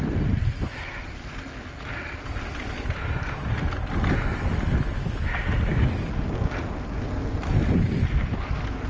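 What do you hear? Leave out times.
Wind buffeting a GoPro microphone on a mountain bike descending at speed, with the tyres rolling over a hard-packed gravel trail. The rumble rises and falls as the bike speeds up and carves through berms.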